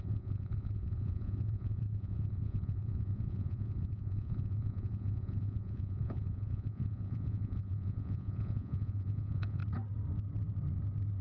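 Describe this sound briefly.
Bicycle ride heard from a handlebar-mounted camera.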